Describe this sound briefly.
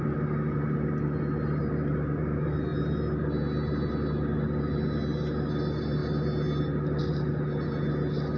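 Airliner cabin drone: the engines and airflow make a steady, unchanging hum with a few fixed tones.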